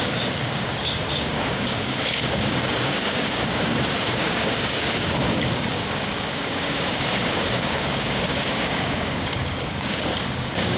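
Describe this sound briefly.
Wind on the microphone over small waves lapping at the loch shore, with a jet ski's engine running in the distance.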